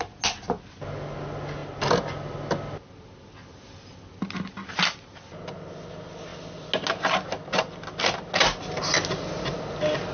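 Commodore Amiga 1200 and its 3.5-inch floppy drive being handled and run: sharp mechanical clicks and knocks as a floppy disk goes into the drive, over a low steady hum while the drive runs.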